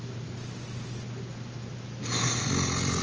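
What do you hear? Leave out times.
A steady low hum.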